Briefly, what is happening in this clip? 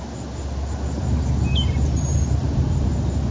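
Low, uneven rumble of wind on the microphone.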